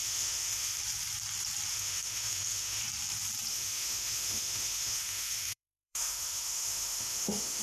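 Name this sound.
frying food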